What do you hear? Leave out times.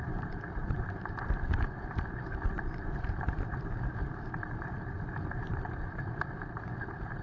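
Wind buffeting a bicycle-mounted camera's microphone, mixed with road noise from riding on wet pavement, played at double speed.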